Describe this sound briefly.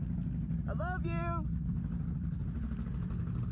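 Can-Am Renegade XMR ATV V-twin engines idling steadily.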